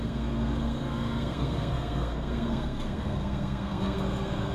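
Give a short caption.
VW Lupo GTI race car's 1.6-litre four-cylinder engine running hard around a circuit, heard from inside the cabin, its note rising and falling with the revs, over wind and road noise.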